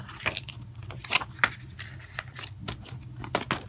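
Plastic Blu-ray case being handled and closed: a scattering of light, irregular clicks and taps.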